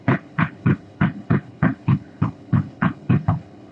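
Feet in sneakers stamping on a rug-covered floor in a fast seated march, an even beat of about three to four steps a second that stops shortly before the end.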